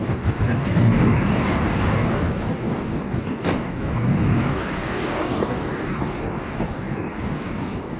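Wind buffeting the microphone on a moving bicycle: a steady low rushing noise that swells about a second in.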